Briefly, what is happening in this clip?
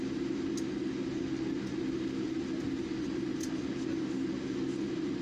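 Steady low drone inside a Boeing 787 Dreamliner cabin as the plane taxis, the engines and cabin air system humming evenly, with a few faint ticks.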